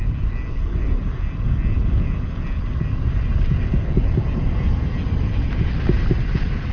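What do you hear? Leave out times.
Wind buffeting the camera's microphone, with tyre rumble as a mountain bike coasts fast downhill on pavement.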